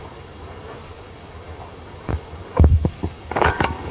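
A low steady hum for about two seconds, then a cluster of short knocks and dull low thumps, loudest just under three seconds in, with a few sharper clicks near the end.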